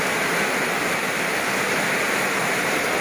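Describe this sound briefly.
Heavy rain pouring steadily onto wet asphalt and grass: a dense, even hiss that holds at the same level throughout.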